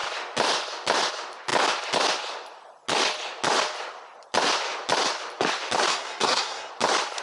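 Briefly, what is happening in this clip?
Glock 43X 9mm pistol fired close by in quick strings of shots, dozens in all, with brief pauses between strings.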